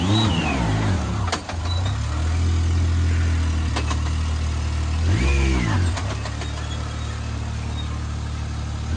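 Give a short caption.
Side-by-side UTV engine running over a steady low drone.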